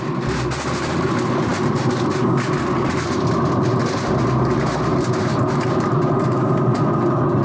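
Aluminium foil crinkling and rustling as it is pressed down over an aluminium roasting pan, over a steady rushing background noise.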